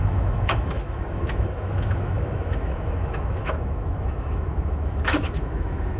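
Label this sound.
hand tool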